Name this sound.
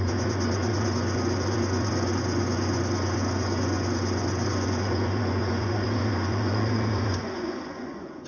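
lathe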